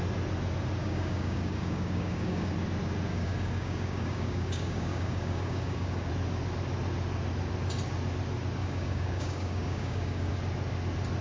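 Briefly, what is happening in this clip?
Steady engine-room machinery drone with a constant low hum, heard from inside a stopped ship's main engine crankcase.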